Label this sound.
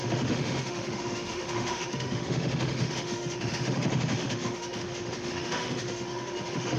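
ice crusher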